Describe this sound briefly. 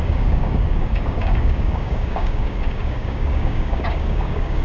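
Jeep driving on a dirt and gravel trail: a steady low engine and road rumble with scattered clicks and knocks from the tyres over stones.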